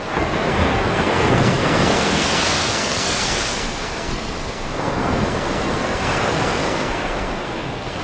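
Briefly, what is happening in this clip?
Sea surf breaking and surging over rocks, with wind.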